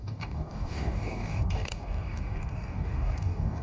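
Low, steady background noise with one sharp click about two seconds in.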